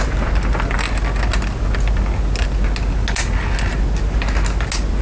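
Irregular light clicks and taps of via ferrata climbing gear during a descent, with two sharper, louder clicks about three and four and a half seconds in.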